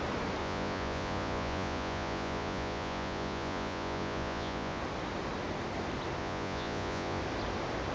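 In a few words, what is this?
noise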